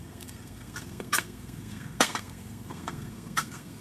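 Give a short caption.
Meat pieces and lemongrass simmering in a steaming clay pot, a steady bubbling sizzle, with a few sharp clicks over it.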